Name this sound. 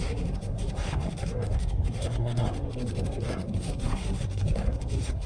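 washi tape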